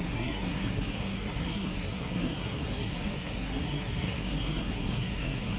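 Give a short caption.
Steady low hum and rush of a CRRC Qingdao Sifang Q-Train metro train standing at a platform, its on-board equipment running.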